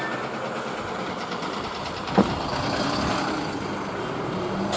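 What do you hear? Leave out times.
Steady noise of a motor vehicle running nearby.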